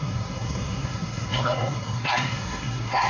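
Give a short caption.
Small puppy barking at monkeys.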